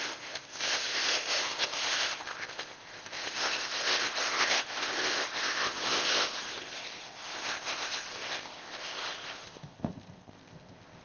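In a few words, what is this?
plastic bag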